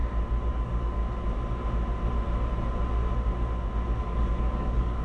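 Steady low hum and rumble with a thin, steady high tone above it, unchanging throughout.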